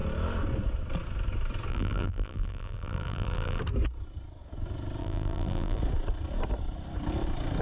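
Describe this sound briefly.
Dirt bike engine running and revving up and down on a rough trail.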